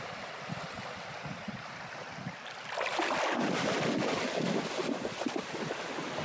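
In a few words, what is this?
water splashing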